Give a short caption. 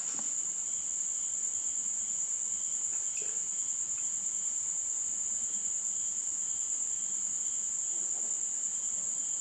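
A steady high-pitched insect trill.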